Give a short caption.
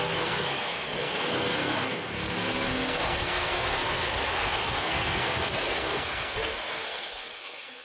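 Bosch GST 700 500 W jigsaw cutting a curve through a wooden board: a loud, steady buzz of the reciprocating blade in the wood.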